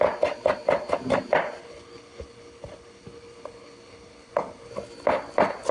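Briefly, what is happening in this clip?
Cleaver rapidly chopping garlic on a cutting board, mincing it fine.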